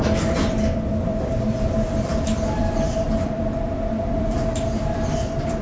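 Elevator car travelling: a steady low rumble with a constant hum and a few faint rattling clicks.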